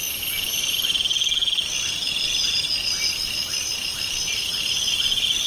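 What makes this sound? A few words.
crickets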